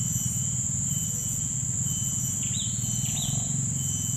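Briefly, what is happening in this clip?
Insects droning in a steady high tone, over a steady low rumble.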